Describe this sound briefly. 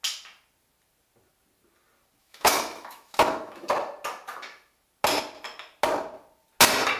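Leftover pine board being bashed against a wooden workbench and broken apart by hand: a series of loud, sharp wooden bangs and cracks.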